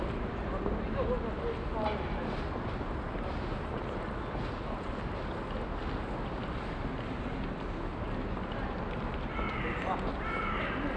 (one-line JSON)
{"title": "hilden, mittelstrasse, fussgängerzone", "description": "diverse schritte auf steingefliesstem boden, stimmen, einkaufstüten, ein fahrrad, eine krähe, kleines stundenläuten der reformationskirche, mittags\nsoundmap nrw:\nsocial ambiences/ listen to the people - in & outdoor nearfield recordings", "latitude": "51.17", "longitude": "6.94", "altitude": "58", "timezone": "GMT+1"}